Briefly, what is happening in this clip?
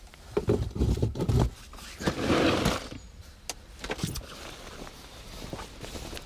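Handling noise close to the microphone: rain-jacket fabric rustling and brushing over the chest camera, with scattered knocks and thumps of boat gear being moved.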